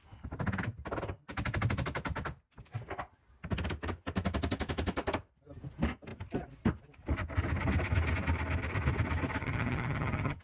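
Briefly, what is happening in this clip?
Power tools working plywood.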